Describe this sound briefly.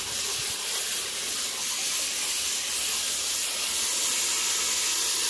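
Garden hose spray nozzle showering water onto coarse decomposed granite grit in a plastic colander, a steady hiss of water rinsing the silt out of the grit.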